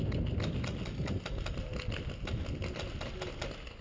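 Rapid series of paintball marker shots, about six sharp pops a second, growing fainter toward the end.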